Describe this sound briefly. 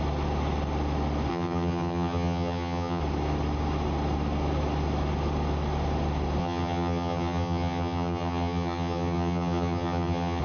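Cessna 172's piston engine and propeller running at a steady, unchanging pitch.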